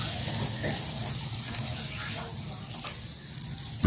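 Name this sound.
frying egg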